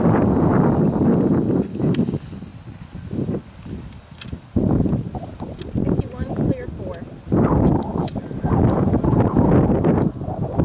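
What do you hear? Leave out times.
A horse galloping on grass, its hoofbeats drumming in a steady rhythm.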